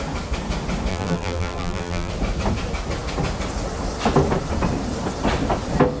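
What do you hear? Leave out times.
Narrow-gauge steam railway carriage running along the track, heard from inside the open carriage: a steady low rumble of wheels on rail with irregular sharp metallic clanks and knocks.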